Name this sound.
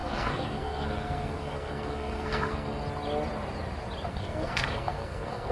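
scythe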